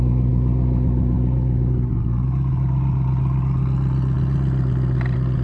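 Ferrari F40's twin-turbocharged V8 running at low revs as the car creeps past and pulls slowly away, a steady low drone that rises slightly in pitch about two and a half seconds in.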